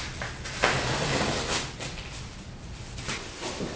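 A blade slicing through plastic-wrapped fiberglass insulation as it is cut to size: scratchy, rustling strokes, the longest lasting over a second from just under a second in, with a few shorter ones later.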